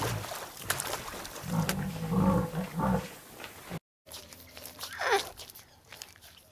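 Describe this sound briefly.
Water buffalo lowing.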